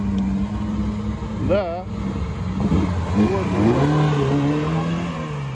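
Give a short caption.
Lada Niva off-road car's engine revving up and down again and again as it works through deep mud, with voices shouting over it.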